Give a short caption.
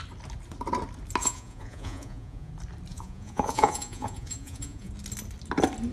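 A dog gnawing and chewing on a raw marrow bone: irregular crunches and scrapes of teeth on bone.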